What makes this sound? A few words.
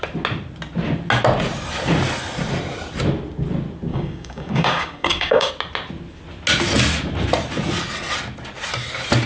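ice cream maker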